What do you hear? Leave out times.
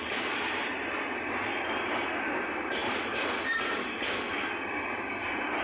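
Container freight train wagons rolling past: a steady rumble and rattle of wheels on rails, broken by sharp clacks in quick pairs, about four pairs in all, as wheelsets pass over the rails.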